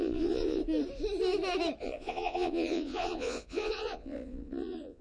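Two young girls laughing hard together in high-pitched fits, dying down near the end.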